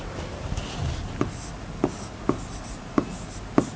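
Writing on a board: faint scratching strokes and about five short, sharp taps as the writing tip meets the board, spaced roughly half a second apart.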